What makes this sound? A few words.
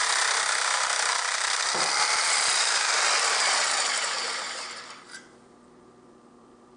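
reciprocating saw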